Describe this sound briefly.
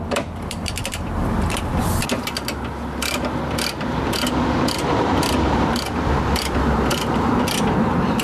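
Ratchet wrench on a long extension tightening a bumper mounting bolt.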